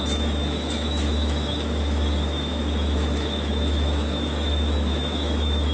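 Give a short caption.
Factory machinery running steadily.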